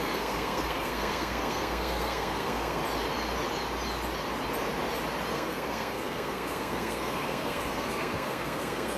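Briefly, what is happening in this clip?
Steady rush of flowing water.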